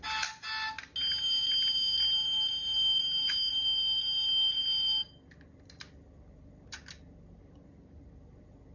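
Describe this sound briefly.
Scattered small clicks and taps of die-cast toy cars being handled.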